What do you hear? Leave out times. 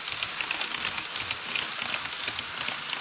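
HO scale model trains, an E5 series Shinkansen and an EH200 electric locomotive hauling Taki 43000 tank wagons, running over KATO Unitrack across a truss bridge: a fast, continuous clicking of metal wheels over the track with a low rumble underneath.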